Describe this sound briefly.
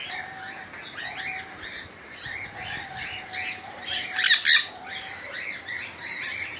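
Sun conures squawking in short, sharp calls over constant background chirping.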